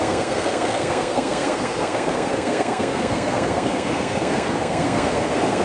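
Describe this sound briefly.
Sea surf: small waves breaking and washing up the shore in a steady rush of water noise.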